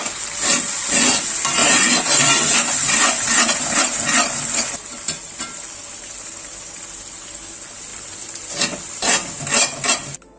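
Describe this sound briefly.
Cream sizzling as it hits hot fat in a cast-iron skillet while a spoon stirs and scrapes the pan.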